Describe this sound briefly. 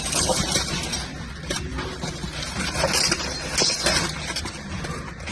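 Armoured sword sparring: sword blows and knocks landing on steel plate armour, coming in several flurries of sharp knocks with quieter stretches between.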